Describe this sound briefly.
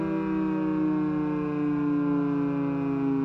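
Federal Signal 2T22B dual-tone electromechanical warning siren winding down.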